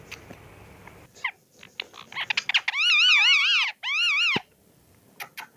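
Indian ringneck parakeet calling: a few short chirps, then two warbling calls about three seconds in, the first about a second long and the second shorter, ending in a sudden downward drop, with scattered soft clicks after.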